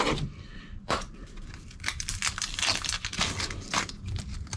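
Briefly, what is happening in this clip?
Dry, papery onion skin crackling and tearing as it is peeled off a whole yellow onion by hand, in several rustling bursts.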